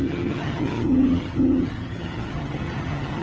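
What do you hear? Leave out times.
KTM dirt bike engine running as the bike is ridden, the revs rising and falling with the throttle.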